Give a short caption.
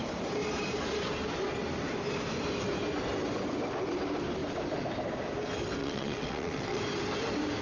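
Autorack freight cars of a CSX freight train rolling steadily past at close range: continuous wheel-on-rail rumble with occasional clicks of wheels over rail joints and a faint steady whine.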